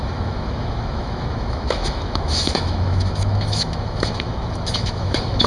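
Tennis balls being struck by rackets and bouncing on a hard court during a rally: a string of sharp pops from about two seconds in, the loudest near the end, over a steady low hum.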